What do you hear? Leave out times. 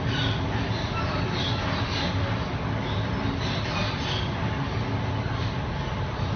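Sydney suburban electric train running, heard from inside the carriage: a steady rumble and hum of wheels on rail.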